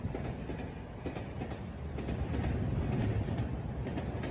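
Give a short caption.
Passenger train passing through a station on the adjacent track without stopping: steady rumble of the coaches with a rapid clatter of wheel clicks over the rail joints.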